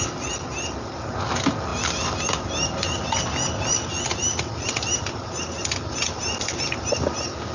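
Kitchen scissors snipping through a whiting's backbone: a scattered series of faint, crisp clicks and crunches. High chirps repeat steadily in the background, like a small bird calling.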